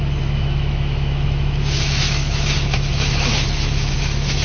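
Double-decker bus engine running with a steady low drone, heard from inside the upper deck. About two seconds in, a fluttering high hiss joins it.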